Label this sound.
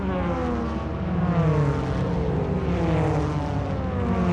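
car engine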